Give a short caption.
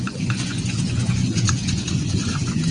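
A plastic lottery scratcher tool scraping the coating off a paper scratch-off ticket: a continuous run of quick, small rasping scrapes over a steady low hum.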